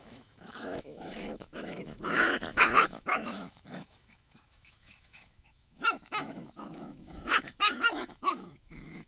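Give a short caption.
Two puppies play-fighting, growling and letting out short yips and barks in irregular bursts.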